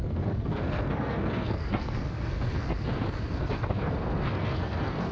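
Speedboat running at speed on a river: a steady, loud engine and water rush with heavy wind buffeting on the microphone.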